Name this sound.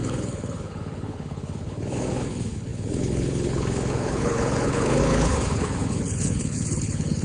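go-kart engine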